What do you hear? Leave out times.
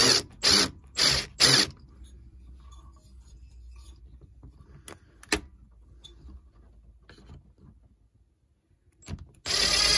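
A long-shafted driver turning the carburetor mounting bolts into a Stihl TS410 cut-off saw, amid scattered clicks and knocks of metal on plastic.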